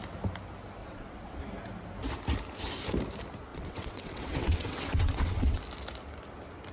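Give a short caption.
Cardboard box flaps and plastic-wrapped bedding packs being handled: the plastic wrap crinkles and the cardboard rustles.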